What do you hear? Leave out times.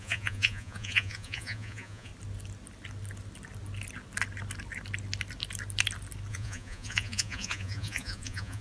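A pixie-bob kitten chewing raw minced meat.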